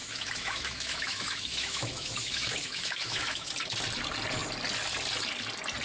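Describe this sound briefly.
Water from a hose pouring and splashing into the partly filled tub of a top-loading washing machine, with hands sloshing and scrubbing in the water.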